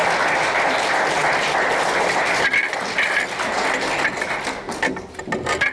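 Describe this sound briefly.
Audience applauding.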